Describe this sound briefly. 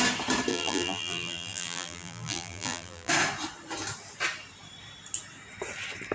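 Metal pots and pans clanking: several sharp knocks with brief ringing after them.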